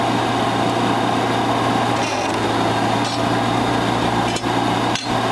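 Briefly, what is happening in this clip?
Gallis 310B coal-mine roof bolter running, its dust-suction blower giving a loud, steady rushing noise over a low hum.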